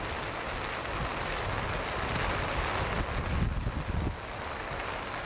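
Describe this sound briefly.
Gusting wind on the microphone over heavy surf, with a Japan Coast Guard twin-engine turboprop plane flying over.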